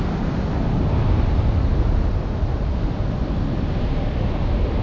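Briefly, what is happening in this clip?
Wind rushing over a GoPro's microphone in paragliding flight: a steady, low buffeting roar.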